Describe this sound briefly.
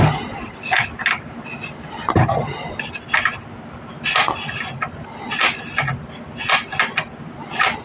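Hands working a cuckoo clock's wooden case and brass movement: irregular clicks and taps of metal parts and wood, with some rustling.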